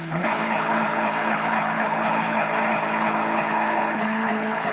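Honda Civic's single-cam four-cylinder engine held at steady high revs while the front tyre spins on the asphalt in a burnout.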